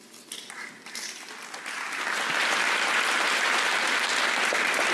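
Audience applause. It starts with a few scattered claps about a second in and builds into steady clapping from many hands.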